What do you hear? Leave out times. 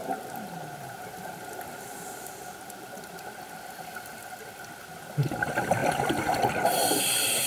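Scuba diver's regulator underwater.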